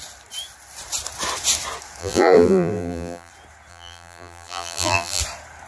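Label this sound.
dog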